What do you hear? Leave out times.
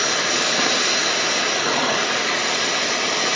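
Handheld gas blowtorch burning with a steady hiss as its flame heats a 5 mm thick steel angle bar so that it can be bent.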